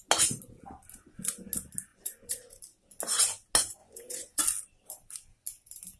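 Spatula scraping and clinking against a wok and a stainless steel bowl as cooked vegetable filling is scraped out of the wok into the bowl: a run of irregular sharp scrapes and clinks.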